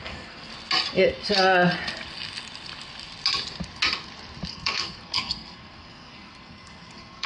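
Olie bollen deep-frying in a pot of hot oil, a low steady sizzle, with about five sharp metal clinks of spoons against the pot and bowl. A short voice sound comes about half a second in.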